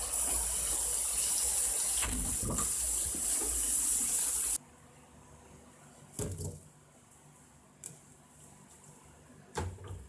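Green beans and tuna in an oily sauce bubbling and sizzling hard in a frying pan, which cuts off suddenly about four and a half seconds in. After that come two dull knocks, about three seconds apart, as ingredients are set down on a cutting board.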